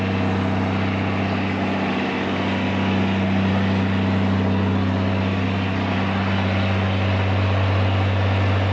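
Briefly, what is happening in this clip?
International 946 tractor's diesel engine idling steadily with a low, even hum.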